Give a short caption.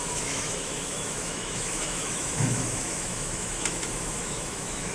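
Gulab jamun dough balls deep-frying in hot oil on a low flame.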